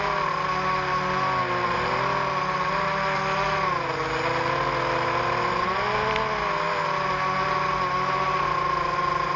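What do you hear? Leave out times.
Four brushless motors and propellers of a ZMR250 FPV racing quadcopter, heard from the GoPro mounted on its frame: a loud whine whose pitch rises and falls with the throttle as it manoeuvres, dropping sharply a few times.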